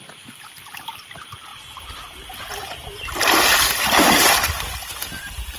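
Shallow muddy water splashing and sloshing as someone wades and gropes in it for fish by hand, with small trickles at first and two loud surges of splashing close together a little after halfway.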